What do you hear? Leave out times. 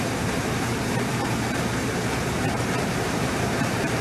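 Grain auger running steadily, carrying wheat up its tube and pouring it into a gravity wagon, with the tractor beside it running. It is a continuous, even mechanical noise with no pauses.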